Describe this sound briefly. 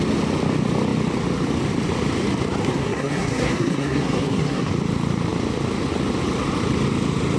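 A Boeing B-17 Flying Fortress's four Wright R-1820 Cyclone radial engines running together, their propellers turning, with a loud, steady drone.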